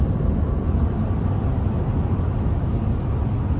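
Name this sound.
vehicle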